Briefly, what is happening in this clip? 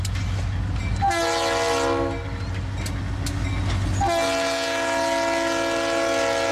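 Diesel freight locomotive's multi-note air horn sounding a long blast, a short one and another long one.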